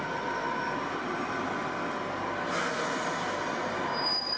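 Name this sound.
train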